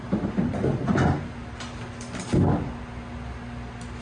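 Knocks and clunks as a small Tohatsu outboard motor is handled and lifted against a jon boat's transom jackplate: a cluster of knocks in the first second or so, then a heavier thud about halfway through.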